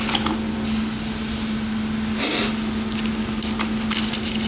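A person's short, sharp nasal breath about halfway through, over a steady low hum. A few faint light clicks follow near the end.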